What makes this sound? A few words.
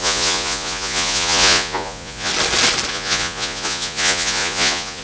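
plastic bag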